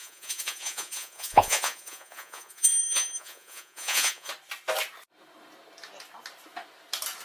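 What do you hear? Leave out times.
Metal tongs clicking and clattering against a metal baking tray as chopped vegetables are tossed in oil.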